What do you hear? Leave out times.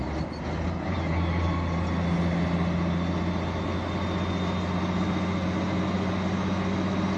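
Heavy truck's diesel engine heard from inside the cab, pulling steadily under load.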